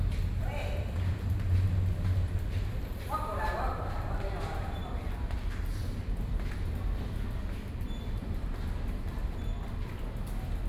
Ruifang, New Taipei City - Underpass